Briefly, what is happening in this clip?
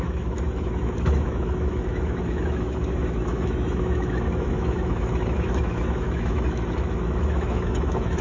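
Excavator's diesel engine running steadily: a loud, even low drone with one constant tone above it and a few scattered clicks and rattles.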